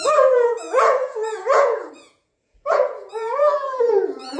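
Rubber squeaky toy squeaking over and over as a Newfoundland dog chews it. The squeaks come in a quick string, stop briefly about two and a half seconds in, then start again in another string.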